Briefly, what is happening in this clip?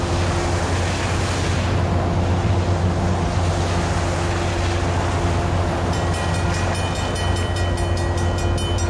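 BL20GH diesel-electric locomotive running steadily with a constant low rumble.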